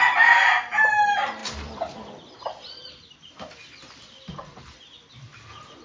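A rooster crowing once near the start, a single loud call lasting under two seconds, with its end falling in pitch.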